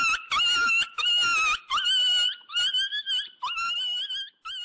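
A run of about seven high-pitched squealing cries, each about half a second long with a bending pitch, one after another, growing weaker and shorter near the end.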